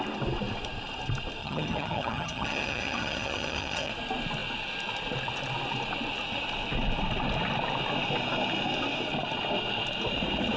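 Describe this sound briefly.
Scuba diver breathing through a regulator underwater.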